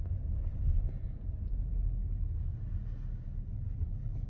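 Steady low rumble of an SUV's engine and tyre noise heard inside the cabin while driving in city traffic.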